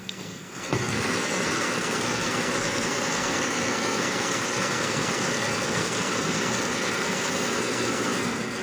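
A loud, steady mechanical rushing noise that starts abruptly about a second in and cuts off suddenly near the end.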